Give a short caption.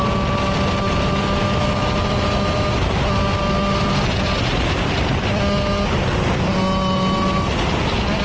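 A 125cc KZ shifter kart's single-cylinder two-stroke engine at full throttle, heard onboard.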